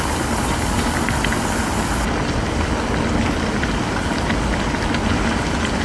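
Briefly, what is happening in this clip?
Water boiling hard in a wok as pork belly is blanched, over a commercial gas wok burner whose flame gives a steady low rumble beneath the bubbling.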